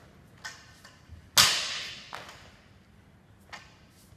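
A loaded barbell with bumper plates coming down onto a rubber gym floor about one and a half seconds in: one heavy thud with a ringing rattle that dies away, among a few lighter clinks of the bar and plates.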